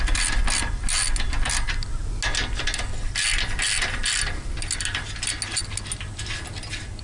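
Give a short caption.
Hand socket ratchet clicking in quick runs, with short pauses between them, as it loosens the hold-down nuts on a sickle bar mower's cutter bar.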